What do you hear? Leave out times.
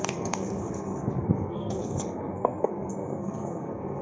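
Metal spoon scraping ground dal paste out of a stainless steel grinder jar and into a steel bowl, with repeated scrapes and clinks of steel on steel throughout, over a steady low hum.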